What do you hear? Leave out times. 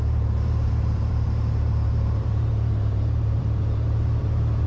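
Cessna 182's piston engine and propeller droning steadily inside the cockpit, held at one power setting with no change in pitch or level.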